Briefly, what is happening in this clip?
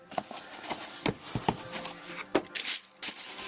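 Handling noise as leather turf soccer shoes are lifted out of cardboard shoe boxes: irregular rustling and crinkling of the paper packing, with small knocks against the cardboard.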